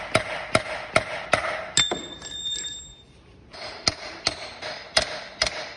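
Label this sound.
hammer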